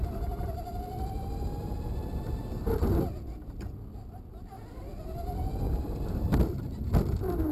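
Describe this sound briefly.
Traxxas Slash RC truck driving on pavement, heard from a camera taped to its body. Its electric motor and drivetrain whine, rising and falling in pitch with the throttle, over a loud rumble and rattle from the tyres and chassis.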